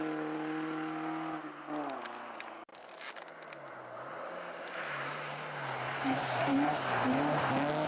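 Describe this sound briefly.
Rally car engines at full throttle on a snow stage, in three separate passes. First a car accelerating, its revs climbing and dropping again through several gear changes; after a sudden cut a green Volvo 240 sliding sideways past with its engine held steadily at high revs; after another cut a Peugeot rally car revving hard as it pulls away.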